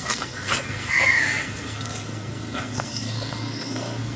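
A bird calls once about a second in, a short call that rises and falls, over a low steady hum. Faint clicks fit the dog chewing raw chicken.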